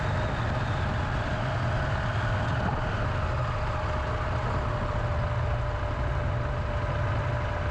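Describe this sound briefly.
Motorcycle engine running steadily while riding, with wind and road noise; the engine note dips and climbs slowly as the speed changes.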